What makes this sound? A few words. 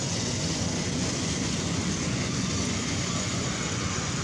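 engine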